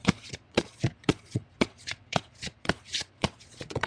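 A deck of cards being shuffled by hand: a quick, even run of sharp card slaps, about four a second.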